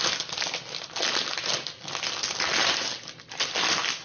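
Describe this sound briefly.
Clear plastic sleeve and a diamond painting canvas's plastic cover film crinkling in irregular rustles as hands pull the folded canvas out of its bag.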